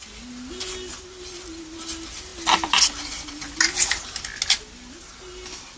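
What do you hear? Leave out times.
Scratchy strokes of a flat glue brush over paper, and paper being handled and rustled, coming in irregular bursts. A faint low wavering hum runs underneath.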